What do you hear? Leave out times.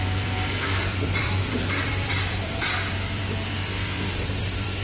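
Electric arc welding on a steel frame held in a jig: the arc crackles and sizzles in spells, with short breaks between welds, over a steady low hum.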